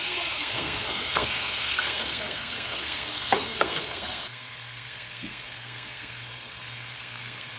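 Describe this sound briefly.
Diced raw chicken sizzling in olive oil in a hot stone-coated pan, stirred with a spatula that clicks against the pan a few times.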